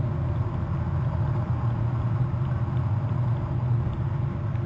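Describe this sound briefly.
Steady, loud low rumble with a faint constant hum running through it, with no clear bird calls standing out.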